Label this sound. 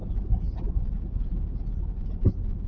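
truck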